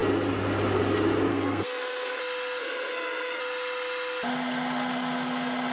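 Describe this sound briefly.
Metal lathe running while cutting a worm screw thread with a single-point cutter, a steady machine hum and whine with cutting noise.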